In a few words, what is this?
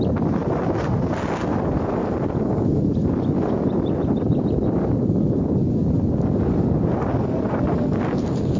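wind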